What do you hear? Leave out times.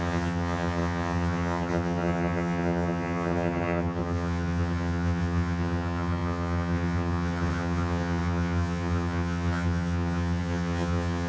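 Steady wind rush on the microphone over the engine and tyre noise of a Honda VTR250, a 250 cc V-twin motorcycle, cruising at highway speed.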